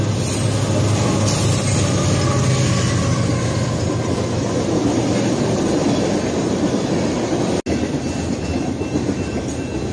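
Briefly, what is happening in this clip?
Freight trains passing close by, with CSX diesel locomotives and a string of intermodal and tank cars: a steady, loud rumble and clatter of wheels on the rails.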